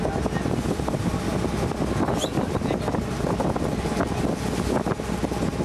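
Passenger ferry's engine running with a steady low drone, mixed with wind noise on the microphone.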